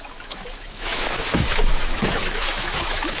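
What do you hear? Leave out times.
River water running past a fishing boat, a steady wash.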